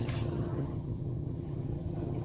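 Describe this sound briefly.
Touchless automatic car wash spraying water over a minivan, heard from inside the cabin as a steady muffled rush over a low hum.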